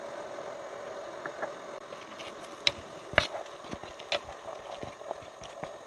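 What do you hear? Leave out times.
Scattered light knocks and clicks of a wooden spatula and ingredients against a metal pressure cooker as a beef rib braise with chestnuts and jujubes is stirred, over a faint steady hum.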